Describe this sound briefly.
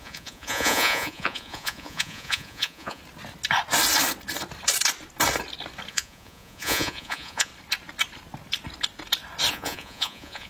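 Close-miked slurping and chewing of rice noodles in soup.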